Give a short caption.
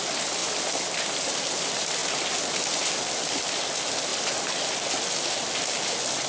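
Steady rain falling on wet paving, an even hiss that does not change.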